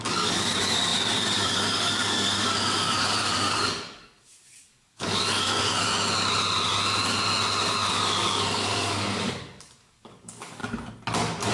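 Small electric mini chopper's motor running in pulses, blending cubes of semi-frozen margarine with flour for pastry dough: two runs of about four seconds each with a short pause between, then it starts again near the end. A steady whine, its pitch wavering during the second run.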